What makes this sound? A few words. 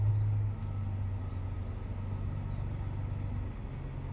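truck engine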